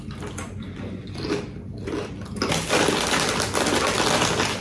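Crunchy chewing of food close to the microphone, with a denser, louder crackling stretch from a little past halfway to near the end.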